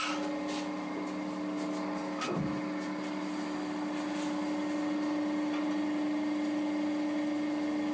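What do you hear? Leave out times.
KMS 666 button-setting machine running.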